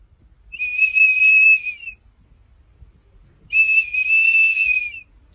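Golden retriever blowing a small blue plastic whistle held in its mouth: two long, steady, high-pitched toots about a second and a half each, with a pause between.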